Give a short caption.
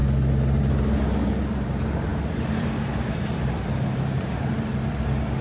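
City street traffic.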